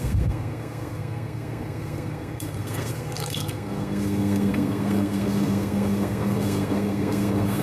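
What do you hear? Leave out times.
Metal spoon and fork clinking now and then against plates and a small sauce bowl while eating, a few sharp clinks spread out, over a steady low hum.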